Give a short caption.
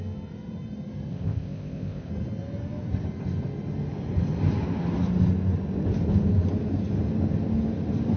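Belkommunmash BKM 60102 tram heard from inside the car as it pulls away.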